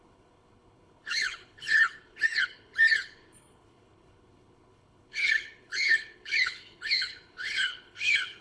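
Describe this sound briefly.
Dolphin whistles and chirps edited into an imagined call for Odobenocetops. Short chirps rise and fall in pitch and come in quick runs of two to nine.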